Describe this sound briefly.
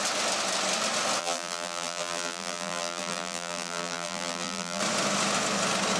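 Gas engine of a Central Machinery (Harbor Freight) band sawmill running steadily under load while its band blade rips a board off a squared timber.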